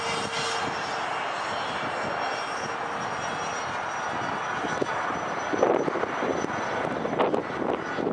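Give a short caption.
Electric ducted fans of a radio-controlled A-10 model jet in flight: a steady rushing hiss with a thin high whine.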